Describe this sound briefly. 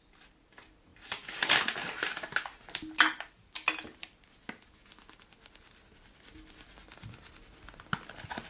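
A packet of ground black pepper crinkling and rustling in several short bursts as it is handled and shaken out.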